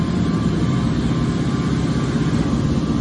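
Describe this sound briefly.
Hydraulic scrap metal baler's power unit running steadily, a machine hum with a steady tone through it, while its rams open the chamber door and push out a compressed bale.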